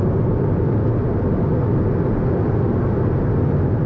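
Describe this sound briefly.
Honda S660 driving at cruising speed, its small turbocharged three-cylinder engine and tyre noise heard as a steady drone inside the cabin.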